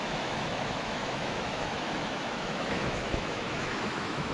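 River rapids in a rocky canyon rushing steadily below, a continuous even noise, with one faint tap a little past three seconds in.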